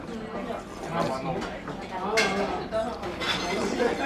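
Background voices of diners chattering and a television in a busy restaurant, with the light clink of dishes.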